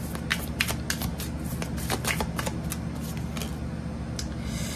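A tarot deck being shuffled by hand: a quick run of soft card clicks and flicks that thins out after about three and a half seconds.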